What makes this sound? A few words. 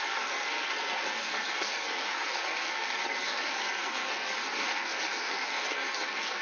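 applause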